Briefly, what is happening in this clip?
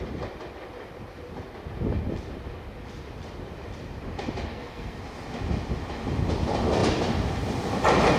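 Out-of-service electric multiple-unit train approaching over the points and running in along the platform.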